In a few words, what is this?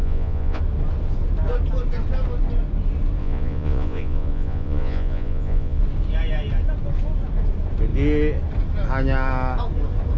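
bus engine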